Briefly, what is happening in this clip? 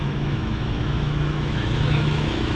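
Road traffic ambience: a steady rumble of vehicle engines.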